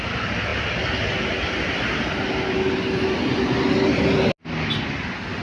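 Heavy highway traffic rushing past, buses and cars going by with a steady tyre-and-engine noise and a faint steady hum partway through. The sound drops out for an instant near the end.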